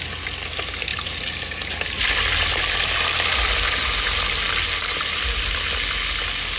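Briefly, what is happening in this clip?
Fish pieces frying in hot oil, a steady sizzle full of small crackles.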